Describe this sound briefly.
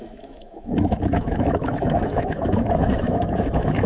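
A scuba diver breathing through a regulator underwater.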